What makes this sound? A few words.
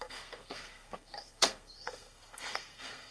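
bird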